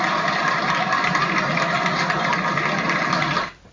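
Applause and hand-clapping from a sitcom playing through a television's speaker, a steady even clatter that cuts off abruptly near the end when the channel is switched.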